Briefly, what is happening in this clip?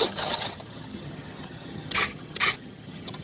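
Small hobby servos on an RC foam jet whirring in short bursts as the transmitter sticks move the control surfaces.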